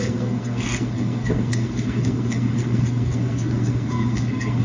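Red pepper chili flakes being ground from a small spice grinder over a bowl: a steady run of crisp, evenly spaced clicks, about four a second, starting about a second in.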